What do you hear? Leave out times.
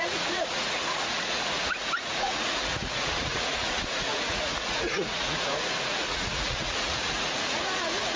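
Waterfall cascading down granite boulders: a steady rush of falling water.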